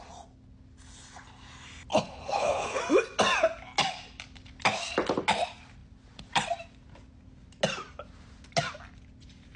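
A man coughing hard after inhaling vapour from four disposable vapes at once. A dense, strained fit starts about one and a half seconds in, followed by single harsh coughs about once a second.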